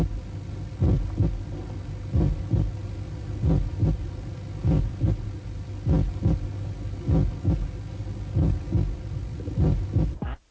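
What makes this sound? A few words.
throbbing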